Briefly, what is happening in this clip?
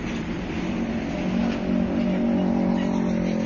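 Road traffic passing close by: trucks, including a Hino 500 car-carrier truck, and motorcycles, with a steady rumble of engines and tyres.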